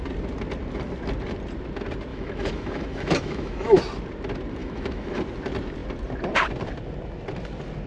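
In-cabin noise of a Mercedes G500 V8 driving slowly over a bumpy dirt track: a steady low engine and tyre drone, with a few short knocks and rattles as the body jolts over the ruts.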